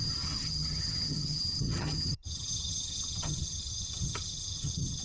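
Night insect chorus of steady, high-pitched trilling. It cuts out for an instant about two and a half seconds in and comes back a little lower in pitch. A few faint knocks sound over it.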